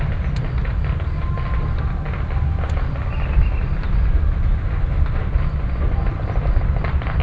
Dabu, Baozhong Township - Firecrackers and fireworks
Firecrackers and fireworks, sound of birds, Helicopter, Traffic sound
Baozhong Township, Yunlin County, Taiwan, 1 March 2017, 15:26